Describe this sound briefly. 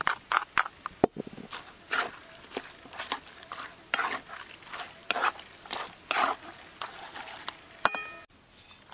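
A utensil scraping and stirring chili paste into raw chicken pieces in a wok.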